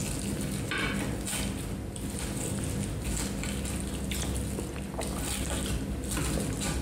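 Edge of a spoon sawing and pressing through a cooked ribeye steak on a slate board: soft squishing of the meat with scattered light clicks and scrapes. The sharpest click comes a little past half a second in.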